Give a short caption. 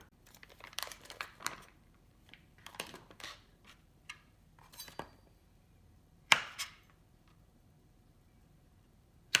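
Chef's knife chopping cucumbers on a plastic cutting mat over a wooden board.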